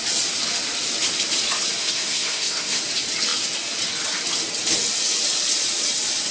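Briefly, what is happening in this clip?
Kitchen faucet running into a sink while hands are washed under it.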